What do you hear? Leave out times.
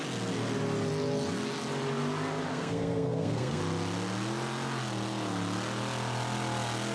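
Mega mud trucks' engines revving hard, the pitch climbing and dropping again and again as the trucks power through the mud course, one run after another.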